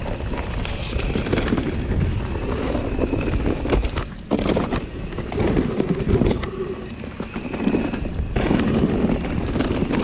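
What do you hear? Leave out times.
Trek Slash full-suspension mountain bike ridden fast down a dirt singletrack: knobby tyres rolling over dirt and pine needles and the bike rattling over bumps, with wind buffeting the action camera's microphone.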